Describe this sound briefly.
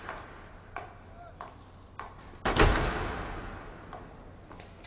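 High-heeled shoes clicking on a hard floor in an echoing room, at an uneven walking pace.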